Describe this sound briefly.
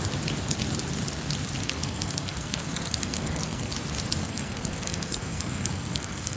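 Steady rain falling on wet paving and garden plants, a continuous hiss with many separate drops ticking close by.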